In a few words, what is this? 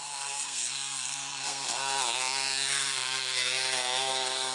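racing lure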